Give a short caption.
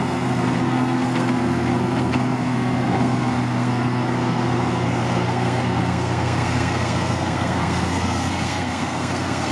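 Heavy diesel engines of a Hitachi Zaxis 520 hydraulic excavator at work and a Komatsu HM400 articulated dump truck standing by for loading, running steadily.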